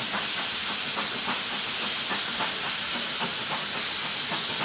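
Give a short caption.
Steam locomotive working slowly away from a halt: a steady hiss of steam with a regular beat of sharp exhaust chuffs, growing louder as the engine draws nearer.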